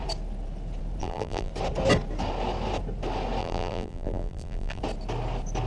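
Irregular knocks and clanks of heavy metal shop equipment being handled, the loudest about two seconds in, over a steady low hum.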